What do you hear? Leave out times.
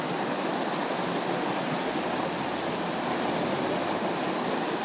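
The Varovitets waterfall: thin streams of water falling over a mossy limestone cliff onto rocks and into a pool, giving a steady rushing splash.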